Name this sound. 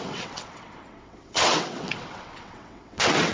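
gunshot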